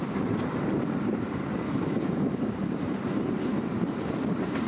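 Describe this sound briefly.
Quarter-scale ride-on train rolling along its track, heard from a riding car: a steady rumble of wheels on rail, with a few light clicks later on.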